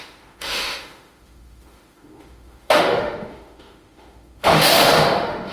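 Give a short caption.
Work noise on a steel-stud door frame.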